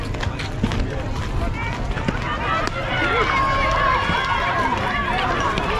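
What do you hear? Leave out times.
Ballfield crowd ambience.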